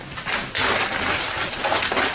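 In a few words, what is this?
wrapping paper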